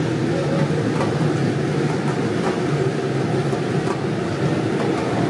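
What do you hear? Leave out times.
Steady, loud vehicle rumble with faint scattered clicks.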